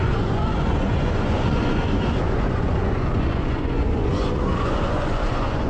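Onboard sound of a stock Sur Ron X electric dirt bike racing over a motocross track: loud, steady wind and tyre-on-dirt rumble, with a whine that rises and falls in pitch as the bike speeds up and slows.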